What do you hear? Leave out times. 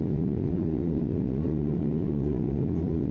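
Airliner cabin noise in flight: a steady, even low rumble of jet engines and airflow heard from a window seat.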